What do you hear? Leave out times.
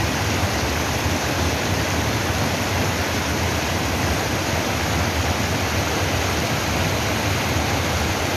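Shallow stream water rushing in small cascades over a low rock ledge: a steady, loud splashing that does not change.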